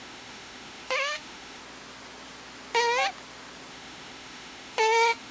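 A sleeping cat snoring: three short, high, squeaky whistle-like sounds, about two seconds apart.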